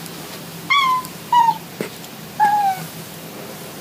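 A tabby cat meowing three times in short calls, each dropping slightly in pitch. The cat is crying at the door to be let out.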